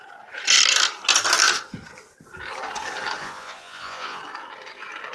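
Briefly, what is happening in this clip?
Glass marbles rolling around a plastic marble-run funnel: a steady rolling rattle, broken by sharp clicks as the marbles knock into each other and drop through the funnel's hole. The clicks come in bursts.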